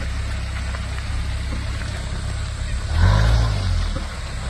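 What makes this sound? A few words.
car engine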